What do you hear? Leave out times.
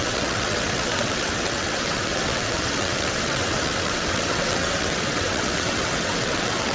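Rain-swollen river rushing in full flood, a steady, dense roar of water.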